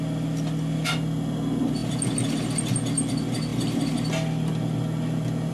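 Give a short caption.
Sewing machine motor humming steadily.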